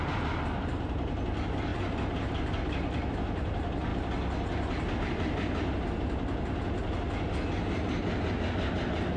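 Excavators breaking up a concrete bridge deck in demolition: a loud, steady mechanical din with a rapid, continuous rattle.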